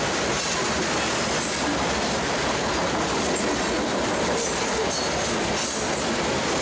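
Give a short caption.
Grain train's covered hopper cars rolling past: a steady, loud rumble of steel wheels on rail, with occasional clicks as wheels cross rail joints.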